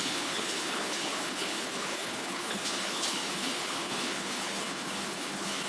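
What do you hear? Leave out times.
Dog food production line machinery running: a steady mechanical hum and hiss.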